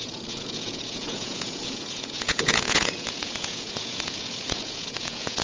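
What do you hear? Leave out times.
Automatic non-woven filter bag making machine running: rapid, irregular mechanical clicking and rattling over a steady faint high whine.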